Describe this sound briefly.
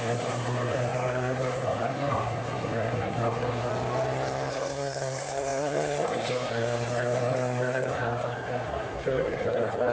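Renault Clio race cars' engines running hard at high revs as they lap the rallycross circuit, the pitch rising and falling with gear changes.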